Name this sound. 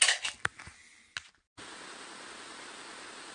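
camera handling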